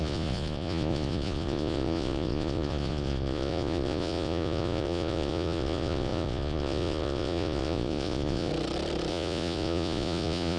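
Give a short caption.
Honda CRF450X single-cylinder four-stroke dirt bike engine being ridden hard, its note climbing and falling as it revs up and down, with wind rushing over the camera microphone.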